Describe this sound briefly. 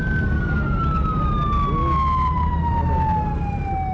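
Emergency-vehicle siren in a slow wail: the tone holds high for a moment.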